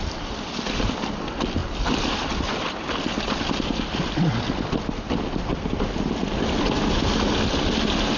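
Bicycle rolling over a wet, rocky trail, rattling and knocking over stones, with wind rumbling on the microphone. The rush of a swollen river grows louder near the end.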